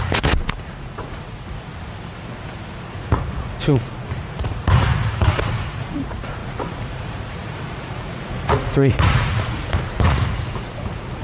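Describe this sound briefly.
A basketball bouncing and being caught on a hardwood gym floor during a catch-and-shoot drill.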